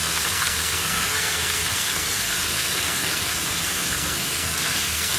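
Crab pieces coated in tapioca starch frying in hot oil in a pan, a steady sizzle.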